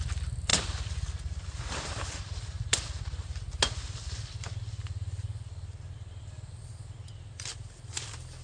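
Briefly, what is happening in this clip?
Scattered sharp knocks and snaps of branches of a mật tang tree being chopped and broken.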